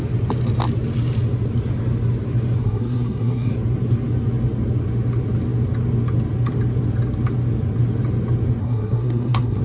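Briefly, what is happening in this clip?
Steady low hum and rumble of background machinery, with a few faint light clicks scattered through it.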